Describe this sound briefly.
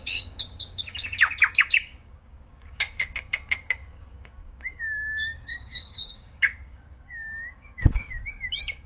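Black-winged myna (Javan white starling) singing loudly and almost without pause: long runs of fast repeated harsh notes, broken by short whistled phrases and a few brief gaps.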